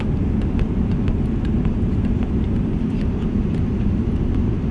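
Steady rumble of an airliner's cabin noise in flight, with faint small clicks from fingers moving close to the microphone, mostly in the first second or two.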